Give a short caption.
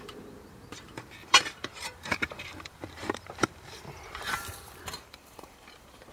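A shovel digging a pit in stony earth: a series of sharp strikes and scrapes of the blade.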